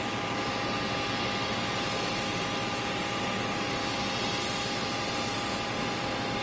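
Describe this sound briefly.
Parked Boeing 737-800's auxiliary power unit running: a constant turbine whine over a steady hiss.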